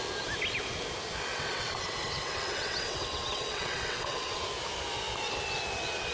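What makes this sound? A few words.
RC plane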